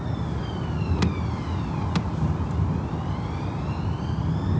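Thunder rumbling continuously, low and unbroken, with a fainter siren slowly wailing up and down over it, falling for the first two seconds and then rising again.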